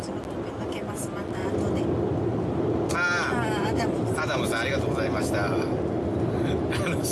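Steady road and engine noise inside a moving car's cabin, a little louder about one and a half seconds in, with people talking over it from about two and a half seconds in.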